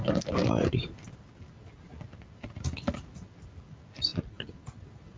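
A few faint, scattered clicks of computer keys and a mouse as short entries are typed into a form, the sharpest click about four seconds in. Some low speech at the very start.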